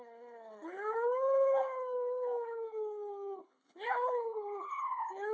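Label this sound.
dog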